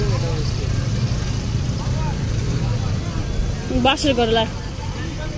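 Street ambience: a steady low rumble of road traffic under people's voices, with one voice speaking clearly about three and a half seconds in.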